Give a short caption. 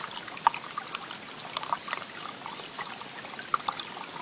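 Small stream trickling and gurgling over stones, with small birds giving short chirps now and then.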